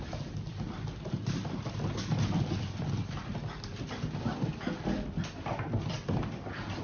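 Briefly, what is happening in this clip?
Welsh springer spaniel puppies' claws clicking and pattering irregularly on a hard floor as they scamper about.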